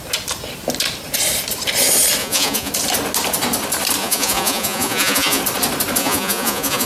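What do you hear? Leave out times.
A man eating instant noodles from a paper cup: chopsticks clicking against the cup, with short bursts of slurping and chewing.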